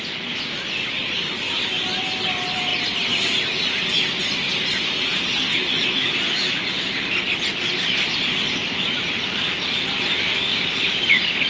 B, West End Colony, Block D, Moti Bagh, New Delhi, Delhi, India - 04 Common Myna everyday board meeting
Evening hordes of birds, finding its place on trees.
Zoom H2n + Soundman OKM
12 January